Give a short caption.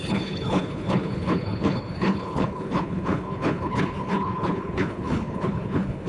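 Steam tank locomotive pulling away.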